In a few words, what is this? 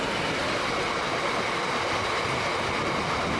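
freight train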